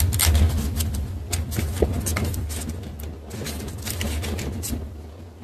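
Small paper packaging rustling and light clicks as a tiny toy box and its paper insert are handled, over a steady low hum. The handling noises come thickest in the first three seconds and thin out toward the end.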